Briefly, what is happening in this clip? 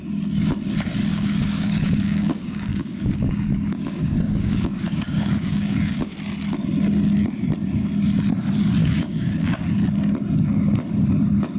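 Fireworks going off in quick succession: a constant run of sharp cracks and pops over a continuous low rumble.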